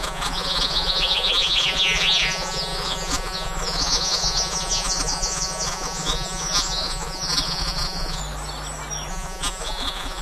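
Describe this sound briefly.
Barn swallows twittering.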